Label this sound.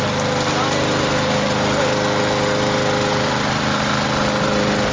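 lawn mower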